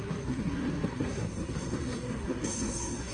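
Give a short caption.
Freight train of covered hopper cars rolling past: a steady rumble and clatter of steel wheels on the rails.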